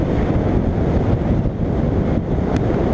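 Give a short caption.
Steady, loud wind buffeting on the microphone of a camera held up through the sunroof of a car moving at speed, mixed with the car's road rumble.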